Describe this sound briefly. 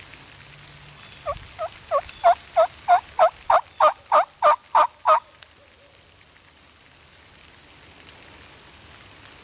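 Turkey yelping.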